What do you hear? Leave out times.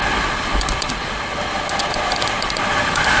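Skiing at speed on groomed snow: wind rushing over the camera microphone together with the hiss and scrape of the skis.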